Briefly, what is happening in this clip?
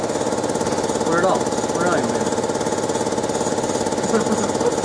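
Steady machine hum of several even tones from a running fiber laser cutting machine.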